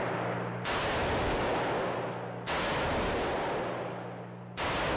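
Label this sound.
rifle gunshot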